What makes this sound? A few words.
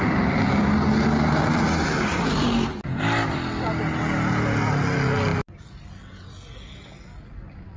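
drag race car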